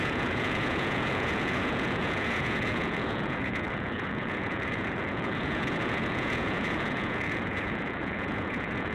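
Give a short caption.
Loud, steady wind rush from airflow over a camera towed behind a flying RC slope glider, with a thin, steady high whistle running through it.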